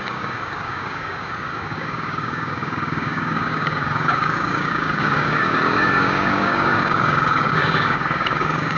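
Road noise of a bicycle ride picked up by a cheap action camera's built-in microphone on the handlebars: a steady rush of wind and tyres. Motor-vehicle engine sound grows louder through the middle, and there is a single sharp knock about four seconds in.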